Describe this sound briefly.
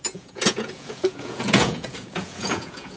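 Combination wrenches clinking and knocking as they are set back into a metal tool chest drawer, with the drawer sliding on its runners.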